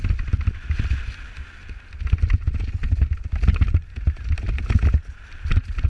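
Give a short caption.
Canyon Strive enduro mountain bike descending a rough dirt singletrack at speed: a steady rush of tyre noise with frequent irregular knocks and rattles as the bike hits bumps, under heavy wind rumble on the camera's microphone.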